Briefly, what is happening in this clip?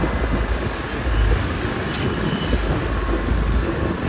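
City street traffic: vehicles passing continuously.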